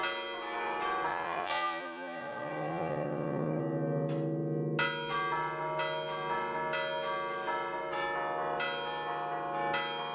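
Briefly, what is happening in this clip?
Six church bells tuned in D (five cast by Picasso of Recco in 1905, one in 1977), rung by hand in the Ligurian 'a ducale' style. Rapid rhythmic strokes follow one another, and the bells' ringing overlaps.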